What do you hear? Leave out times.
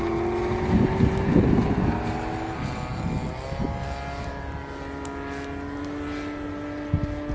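Radio-controlled model airplane's engine and propeller droning in flight, the pitch rising and falling several times as it flies.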